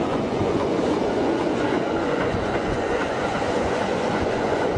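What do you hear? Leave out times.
Freight train of double-deck car-carrier wagons rolling past: a loud, steady rumble and clatter of steel wheels on the rails, with faint high steady tones ringing over it.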